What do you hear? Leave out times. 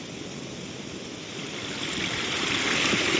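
Outdoor ambience: a steady hiss.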